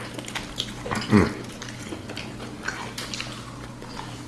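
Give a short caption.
Close-miked chewing and biting of french fries and fried fish, with scattered soft mouth clicks and smacks.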